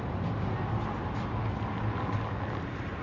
Soldiner Straße/Koloniestraße, Berlin, Deutschland - Soldiner Straße/Koloniestraße, Berlin - traffic, passers-by, passengers waiting for the bus
Soldiner Straße/Koloniestraße, Berlin - traffic, passers-by. Soldiner Straße and Koloniestraße are both streets with moderate traffic. After a few minutes, several workers gather around the two bus stops. They continue their chatting and laughing from one side of the street to the other until they finally catch their bus. Thanks to the near Tegel airport there is no place in Soldiner Kiez without aircraft noise.
[I used the Hi-MD-recorder Sony MZ-NH900 with external microphone Beyerdynamic MCE 82]
Soldiner Straße/Koloniestraße, Berlin - Verkehr, Passanten. Sowohl die Soldiner Straße als auch die Koloniestraße sind mäßig befahren. Nach einer Weile sammeln sich mehr und mehr Arbeiterinnen an den beiden Bushaltestellen. Bis sie einsteigen und abfahren, führen sie ihr Gespräch auch über die Straße hinweg fort. Durch den nahen Flughafen Tegel gibt es keinen Ort im Soldiner Kiez, an dem nicht in regelmäßigen Abständen Fluglärm zu hören wäre.